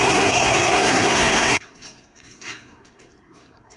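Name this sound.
router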